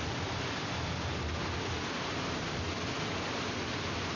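Thunderstorm downpour driven by strong wind: a steady, even rush of rain noise.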